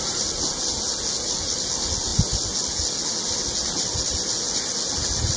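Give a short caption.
Steady high-pitched insect chorus, unbroken and unchanging in level.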